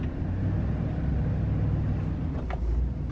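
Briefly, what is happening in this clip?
Four-wheel-drive pickup truck's engine pulling under load, heard from inside the cab, as the truck backs out of deep, sticky mud after getting stuck.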